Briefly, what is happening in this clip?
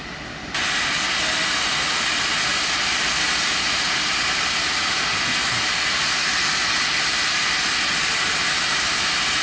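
Steam locomotive 3016 standing at the platform and venting steam.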